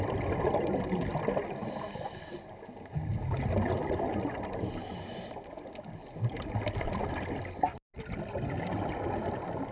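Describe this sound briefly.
Scuba diver breathing underwater through a regulator: a short hiss on the inhale.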